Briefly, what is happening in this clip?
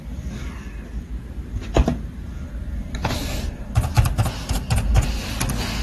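Typing on a computer keyboard: irregular key clicks, with a few louder taps.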